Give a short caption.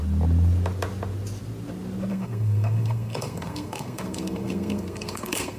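Light, irregular clicks and taps of a magnetic screwdriver and small bolt hardware being worked at a battery cable terminal.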